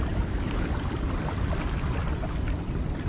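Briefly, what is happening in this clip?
Steady rushing noise of water flowing below the dam, with wind rumbling on the microphone.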